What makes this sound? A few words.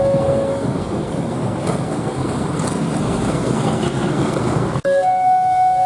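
level-crossing alarm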